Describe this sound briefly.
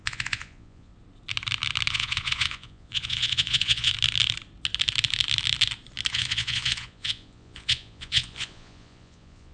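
Typing on a SINGAKBD Koalakorn mechanical keyboard with lubed Gateron Raw linear switches, an aluminium plate and GMK keycaps.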